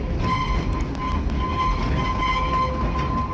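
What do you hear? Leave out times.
Steady running rumble and rail clatter of a small park railroad's passenger coach, drawn by a steam locomotive, heard from on board.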